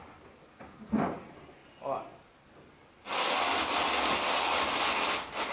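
Volkswagen Kombi's front tyres scrubbing across the floor as the steering wheel is turned with the van standing still: a loud rasping rub lasting about two seconds, starting a little past halfway. The steering, fitted with a new centre pin, now turns at a standstill. A short thump comes about a second in.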